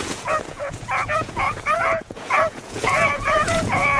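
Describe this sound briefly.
Beagles baying on a rabbit's track: a run of short, repeated bays, several overlapping at once.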